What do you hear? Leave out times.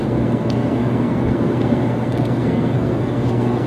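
Convenience-store room tone: a steady low hum under an even noise.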